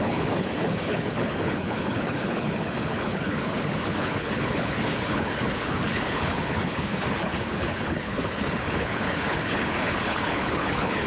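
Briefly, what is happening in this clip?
Freight cars of a slow-moving freight train rolling steadily past: continuous rumble and clickety-clack of steel wheels over the rail joints.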